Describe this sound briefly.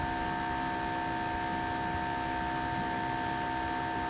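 Steady electrical hum of several pitches over an even hiss, unchanging throughout: background noise picked up by a webcam's microphone.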